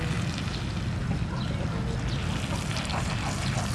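Beaten eggs frying in a pan on a portable gas stove: a steady sizzle with crackling that gets busier about two seconds in.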